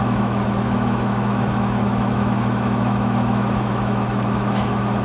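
Steady low hum of an overhead projector's cooling fan and lamp, with two constant low tones under a faint hiss. A faint brief scratch of a marker writing on the transparency comes about four and a half seconds in.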